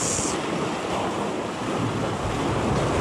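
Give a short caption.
Sea waves washing with wind buffeting the microphone, a steady noise throughout.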